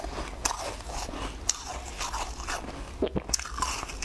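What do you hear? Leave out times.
Shaved ice being scooped with a metal spoon and bitten and chewed, with many crisp, icy crunches one after another.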